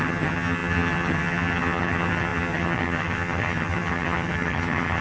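Steady hiss with a low rumble underneath, no distinct event; the rumble fades about three and a half seconds in.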